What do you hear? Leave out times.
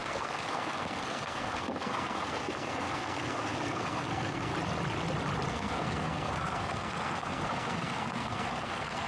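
Shallow muddy water flowing and trickling steadily.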